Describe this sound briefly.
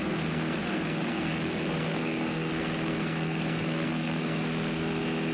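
A 1946 Stinson 108's Franklin six-cylinder air-cooled engine and propeller running at high power for takeoff, heard from inside the cabin as a loud, steady drone.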